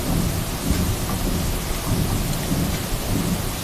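Steady background hiss with a low, uneven rumble underneath, and no speech.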